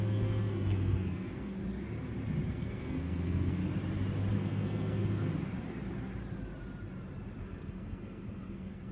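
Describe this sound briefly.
Container-handling machine's diesel engine running steadily, with three long stretches of heavier drone and a whine that rises and falls as the hydraulics move a container on the mast.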